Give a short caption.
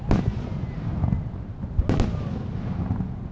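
Aerial fireworks shells bursting with sharp bangs.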